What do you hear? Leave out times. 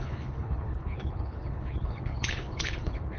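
Moody outro sound bed.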